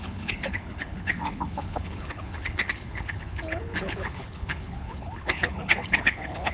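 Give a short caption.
Backyard hens clucking and calling softly now and then while they forage, short scattered calls over a steady low background rumble.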